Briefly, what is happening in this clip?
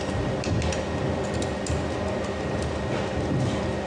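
Screwdriver and hands working a plastic beam-detector receiver onto a pole bracket: scattered light clicks and taps.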